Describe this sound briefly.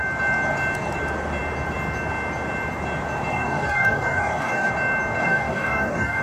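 Railroad crossing warning bell ringing steadily while the crossing lights flash and the gate arm rises, over a continuous low rumble.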